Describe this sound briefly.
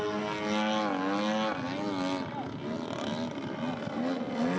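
Radio-controlled Extra 300 aerobatic model plane's engine and propeller, its pitch rising and falling constantly as the throttle is worked through aerobatic manoeuvres.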